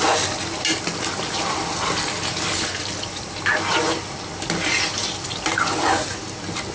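Chicken curry being stirred with a spatula in a pan: wet scraping strokes through thick gravy, one every second or so, with a sharp tap against the pan about half a second in.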